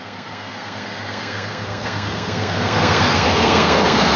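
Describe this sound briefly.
A TER diesel railcar passing right beneath and pulling away down the line.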